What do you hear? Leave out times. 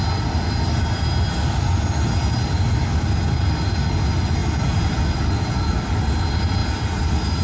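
KC-135R Stratotanker's four CFM56 (F108) turbofan jet engines running.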